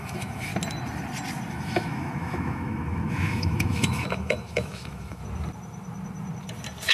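A low rumble swells and fades. Then, about seven seconds in, a steel socket on a long extension bar is set onto the exhaust oxygen sensor, giving one sharp metallic clink with a brief ring, followed by a lighter clink.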